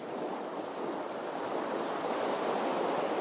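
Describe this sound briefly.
Small waves breaking and washing up a sandy beach.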